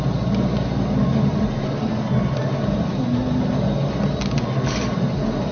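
Steady low hum with a few light clicks about four and four and a half seconds in, as a semi-rimless eyeglass frame and fitting tools are handled.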